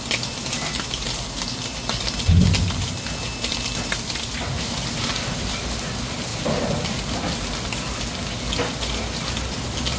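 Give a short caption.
Freshwater eel fillets sizzling on a wire grill over hot charcoal: a steady hiss with small crackles and pops as the fat cooks.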